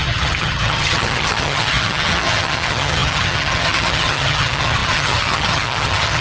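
Wind buffeting the microphone over water rushing and splashing along the hull of a Hanse 385 sailing yacht under sail. It is a steady, even noise throughout.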